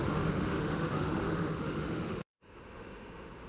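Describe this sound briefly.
Diesel engine of a Marcopolo G7 coach on a Mercedes-Benz chassis running steadily as the coach drives off, with a steady low hum under the noise.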